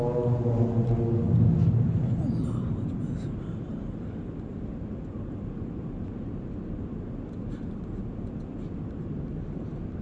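A man's voice for the first two seconds, then a steady rumbling noise for the rest, with a few faint clicks about three seconds in.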